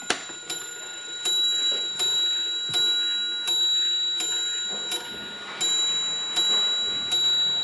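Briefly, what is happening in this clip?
Paris mantel clock movement striking on its bell.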